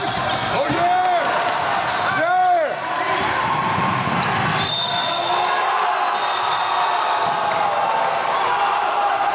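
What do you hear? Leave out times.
Basketball game on a hardwood court in a large echoing gym: the ball bouncing amid players' shouting and calls.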